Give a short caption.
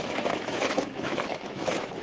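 Many booted footsteps crunching on gravel as a group of soldiers marches off.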